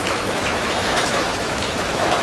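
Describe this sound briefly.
Steady rain falling on a wet paved street, a dense, even hiss of drops splashing on the puddled road.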